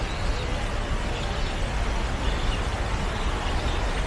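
Outdoor park ambience: a steady low rumble under an even background hiss, with faint bird chirps here and there.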